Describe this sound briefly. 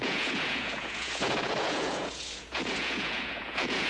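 Heavy, near-continuous gunfire: overlapping rifle shots and machine-gun bursts with hardly a pause.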